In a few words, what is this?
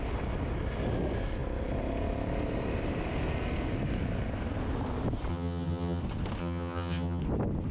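wind noise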